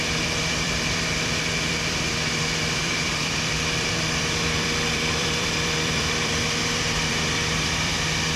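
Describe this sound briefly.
1961 Piper PA-22-108 Colt in cruise flight, heard from inside the cabin: its four-cylinder Lycoming O-235 engine and propeller run at a constant, steady hum over the rush of air, with no change in pitch.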